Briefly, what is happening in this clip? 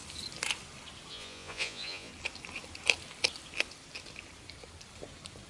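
A cat chewing and biting on a small snake it has caught.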